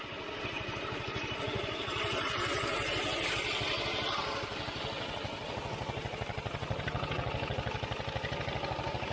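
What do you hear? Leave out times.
Small single-cylinder gasoline engine of a go-kart-converted Power Wheels Mustang running steadily, its rapid firing pulses swelling louder a few times.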